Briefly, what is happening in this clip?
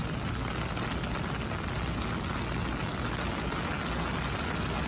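Steady rain falling on a wet city street, an even hiss of rain with a low rumble underneath.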